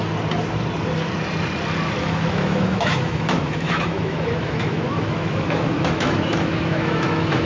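Steady low mechanical hum of street background noise, like traffic or a motor, with a few sharp clicks about three seconds in and again about six seconds in.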